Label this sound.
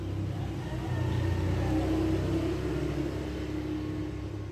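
vehicle engine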